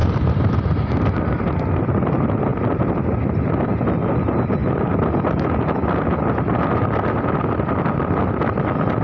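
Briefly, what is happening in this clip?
Steady road and engine noise of a moving vehicle, with wind buffeting the microphone and a faint steady whine running through it.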